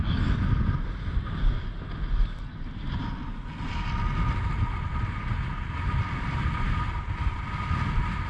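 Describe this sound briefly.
Wind rumbling on an action camera's microphone as a windsurf board sails through shallow water, with water splashing and a few sharp knocks from the board and rig. A faint steady whine runs underneath.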